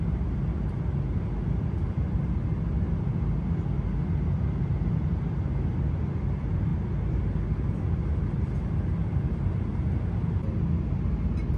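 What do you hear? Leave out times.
Steady roar of a Boeing 777-300ER cabin in flight: engine and airflow noise, even and deep.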